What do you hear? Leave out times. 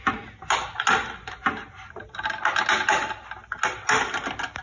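Irregular clicks, knocks and rattles of a plastic bulkhead light fitting and its 2D fluorescent lamp being handled.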